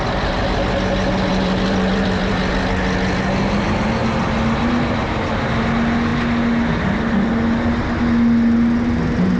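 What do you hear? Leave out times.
A Tadano crane's diesel engine running steadily.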